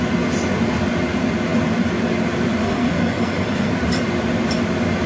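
Steady whirring hum of a small fan motor running, mixed with the hiss of a gas burner flame under a lidded wok, with a few faint ticks.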